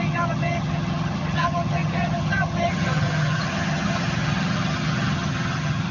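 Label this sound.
lawn mower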